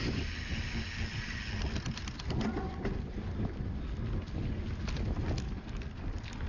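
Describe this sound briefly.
Mountain bike rolling along a dirt forest trail, with tyre rumble and wind buffeting the microphone.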